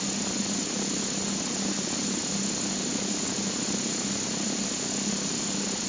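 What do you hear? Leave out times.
Cirrus SR22's six-cylinder Continental piston engine and propeller droning steadily inside the cabin, holding a constant power setting on final approach, with a steady hiss over it.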